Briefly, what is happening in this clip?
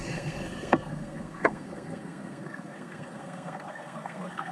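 Underwater sound on a scuba dive: a steady crackling hiss.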